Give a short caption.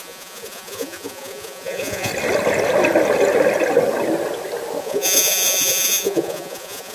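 Scuba diver breathing through a regulator underwater.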